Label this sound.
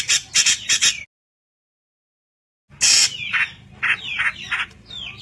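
drongo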